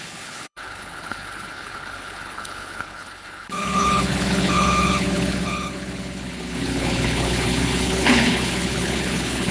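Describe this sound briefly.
Steady noise of rain and runoff water running.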